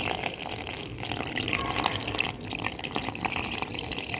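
Milk being poured from a cup into a stainless-steel mixer-grinder jar over powdered biscuits, a steady liquid trickle.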